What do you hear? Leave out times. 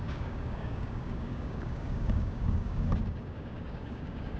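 Wind rumbling on the microphone of a moving bicycle, over city street traffic.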